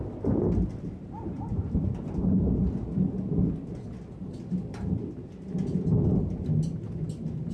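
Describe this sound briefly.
Close thunderclap.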